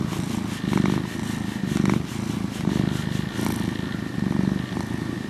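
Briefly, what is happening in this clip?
Domestic cats purring right at the microphone, a low rumble that swells and eases with each breath.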